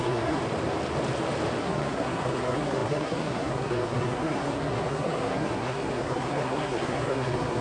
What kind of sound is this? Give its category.
Soundscapes > Nature